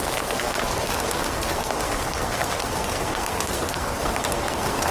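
Steady rain falling, quiet: an even hiss dotted with scattered ticks of drops.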